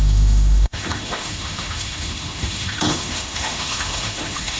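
Dandelion sugar syrup simmering faintly in a stainless steel pot, with small bubbling crackles. A low steady hum cuts off abruptly just under a second in, and a single sharp clink about three seconds in is a metal spoon touching the pot as the foam is skimmed.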